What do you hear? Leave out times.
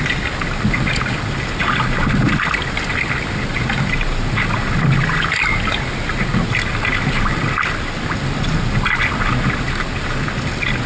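Kayak paddle strokes in calm creek water: the blades dipping and dripping.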